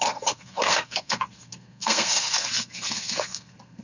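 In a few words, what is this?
card pack wrapper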